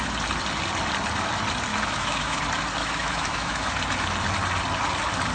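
Water pouring from the open end of a PVC pipe into a garden pond, a steady splashing.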